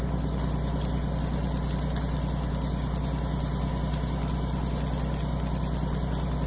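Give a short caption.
Fishing vessel's engine running steadily: a low drone with a fast, even pulse.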